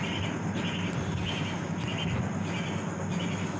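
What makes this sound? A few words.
chirping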